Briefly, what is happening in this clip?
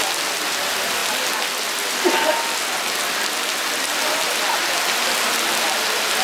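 Heavy rain pouring down, a steady even hiss of drops on the ground and surfaces.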